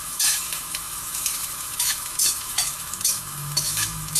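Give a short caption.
Chopped garlic sizzling in hot oil in a stainless steel wok, stirred with a metal spatula that clicks and scrapes against the pan many times.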